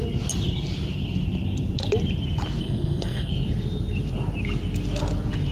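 Outdoor ambience with steady high insect chirring and a few sharp clicks, the loudest two about two seconds in.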